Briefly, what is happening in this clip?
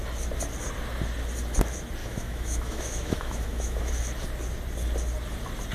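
Scratchy rustling and handling noise from a body-worn camera's microphone rubbing against clothing as the wearer walks.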